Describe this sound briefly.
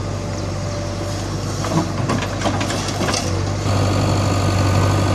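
Backhoe loader's diesel engine running with a steady low hum, with occasional sharp clatters of soil and stones as its bucket digs.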